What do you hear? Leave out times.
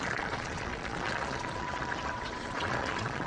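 Chicken curry in thick gravy sizzling and bubbling in a pan, with a metal spoon stirring it and clicking against the pan now and then.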